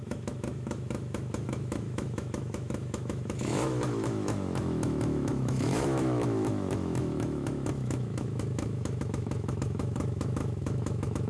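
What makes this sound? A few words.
motorcycle exhaust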